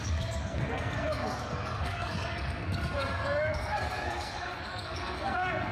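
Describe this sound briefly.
Indoor basketball game sounds in a large, echoing gym: players and spectators shouting and talking over a basketball dribbling on the hardwood floor.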